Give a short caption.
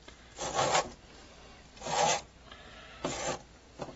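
Steel drain-snake cable scraping as it is pulled and fed by hand between the drain cleanout and the power auger's drum, the motor off.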